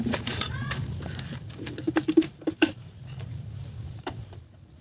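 A few sharp knocks and clicks, one loud one about half a second in and a quick cluster of them about two seconds in, over a low steady hum.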